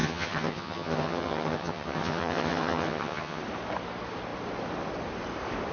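A galloping horse's hooves splashing through shallow seawater at the edge of the surf, in quick strikes for about the first second. This gives way to a steady hiss of sea and surf that swells briefly and then settles.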